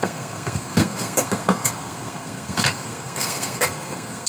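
Kitchen knife chopping garlic cloves on a wooden cutting board: scattered, irregular sharp knocks as the blade strikes the board.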